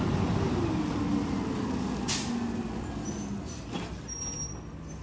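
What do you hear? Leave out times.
Automated side-loader garbage truck's diesel engine pulling away.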